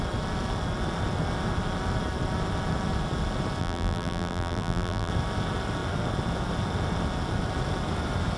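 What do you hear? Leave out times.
DJI Phantom 2 quadcopter's motors and propellers whining steadily while it hovers, heard from the camera mounted on the drone.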